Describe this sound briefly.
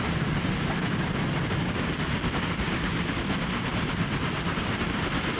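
Steam locomotive working hard, heard from beside it: a steady dense rush of exhaust and running gear.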